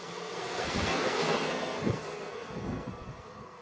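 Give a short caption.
A train passing at speed.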